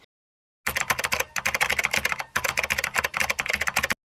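Typing on a computer keyboard: a quick run of key clicks begins about a second in, breaks off briefly near the middle, then runs on.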